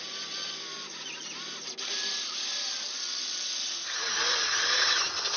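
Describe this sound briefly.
Electric power tools running in a workshop, in a string of short cut-together clips: a high motor whine that dips and recovers in pitch as the tool works.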